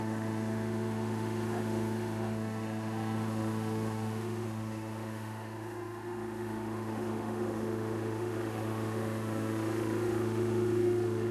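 Corded electric rotary lawn mower running steadily while being pushed across grass: a constant motor hum that dips slightly about halfway through and swells again near the end.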